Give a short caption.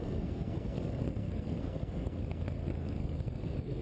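Honda Varadero 1000's carburetted V-twin engine running under way as the motorcycle is ridden, heard from an on-board camera.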